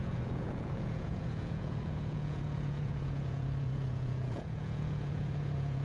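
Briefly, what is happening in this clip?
Kawasaki Versys 650's parallel-twin engine through a Giannelli aftermarket exhaust while riding, its pitch rising and falling with the throttle.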